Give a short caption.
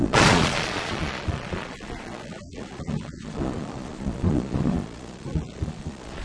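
Thunderstorm.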